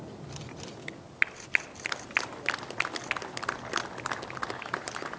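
Many sharp, short clicks: two single ones about one and a half seconds in, then coming thick and fast in an irregular patter.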